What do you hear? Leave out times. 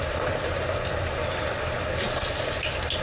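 Chicken tenders deep-frying in a pot of vegetable oil: a steady bubbling sizzle.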